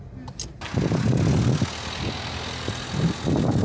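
A car door opens about half a second in, letting in outdoor traffic noise and the sound of the running car, with two loud low rumbles.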